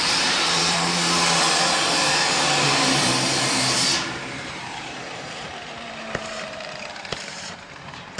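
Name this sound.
power tool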